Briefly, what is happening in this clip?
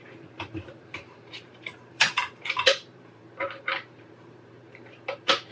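Irregular clicks, taps and knocks of sheet-metal desktop PC parts being handled, as the metal drive cage is fitted back into the case and cables are pushed into place.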